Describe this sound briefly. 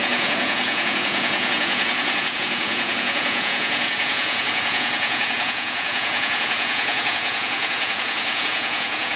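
Automatic 10 ml glass vial filling and sealing line running: steady, rapid mechanical clatter with a constant high whine.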